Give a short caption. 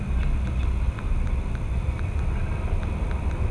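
Freight train of tank cars rolling slowly past, heard from inside a car: a steady low rumble with faint light clicks.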